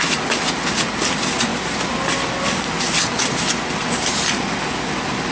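A deck of cards being shuffled by hand, heard as faint, irregular soft flicks and clicks.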